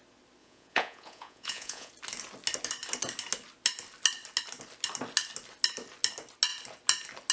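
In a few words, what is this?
potato masher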